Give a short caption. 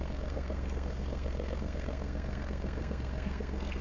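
A steady low hum, with faint scattered clicks and crackles over it.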